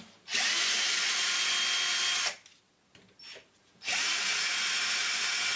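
Cordless drill-driver running in two bursts of about two seconds each at a steady speed, unscrewing screws from a metal chassis frame, with small clicks in the pause between.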